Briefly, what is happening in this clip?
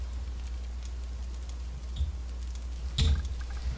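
Camera or phone being handled and moved.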